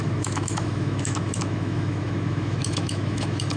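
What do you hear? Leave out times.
Typing on an EGA TYPE CMK1 mechanical keyboard: irregular runs of sharp key clicks in three short flurries, over a low steady hum.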